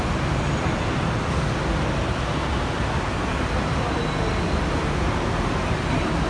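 Steady background noise of a crowded elevated Skytrain station platform: a constant low rumble of road traffic with a faint murmur of people's voices.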